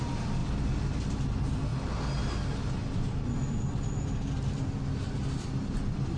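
City bus driving along, heard from inside the passenger cabin: a steady low engine drone with road noise.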